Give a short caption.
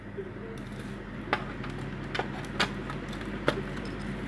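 Electric hand mixer's motor running with a steady hum, with several sharp plastic clicks and knocks as the mixer is handled.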